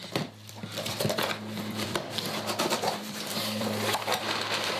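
A cardboard shipping box being opened by hand: tape slit, flaps pulled open, and crumpled brown packing paper rustling and crackling near the end. It comes as a dense run of irregular crackles and clicks over a steady low hum.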